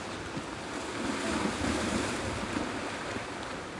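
Spring ice drift on the Nemunėlis river: a steady rush of water and drifting ice floes, with wind buffeting the microphone.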